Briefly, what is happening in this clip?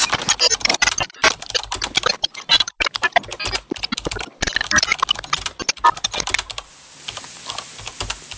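Close-miked ASMR eating and food-handling sounds.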